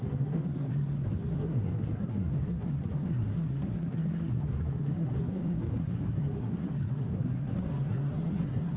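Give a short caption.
Steady cabin noise inside a Boeing 767-300 during descent on approach: the turbofan engines and rushing airflow as an even, low rumble.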